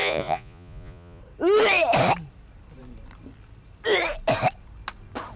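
A person coughing and clearing the throat in harsh bursts: a short pair of coughs, then one long, loud hacking cough about one and a half seconds in, and two more coughs near the end.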